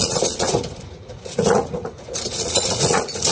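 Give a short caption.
Steel tie-down chains rattling and clinking as they are handled on a trailer deck, in irregular bursts.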